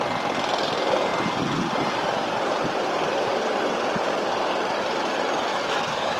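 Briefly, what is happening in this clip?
Steady, even rumble and hiss of a station approach as an E7 series Shinkansen train runs in slowly toward the platform.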